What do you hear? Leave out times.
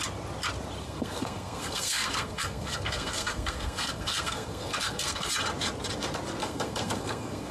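Metal grooming comb drawn through a Bichon Frise's curly coat, faint short strokes.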